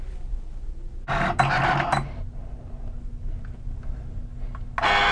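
A Cricut cutting machine starting a vinyl cut. A few small clicks are followed by a burst of motor whirring about a second in, then a faint steady hum, then a louder whirring burst near the end as the cutting carriage travels.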